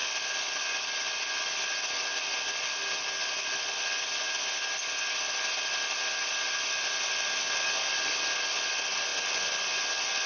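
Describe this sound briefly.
Compressed-air paint spray gun hissing steadily as paint is sprayed, with a steady machine whine underneath.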